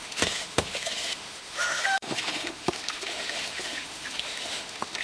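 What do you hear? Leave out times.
Water trickling steadily.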